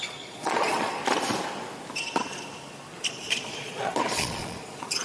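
Tennis rally on a hard court: about six sharp hits of racquet strings on the ball and the ball bouncing, roughly a second apart, with short shoe squeaks between strokes.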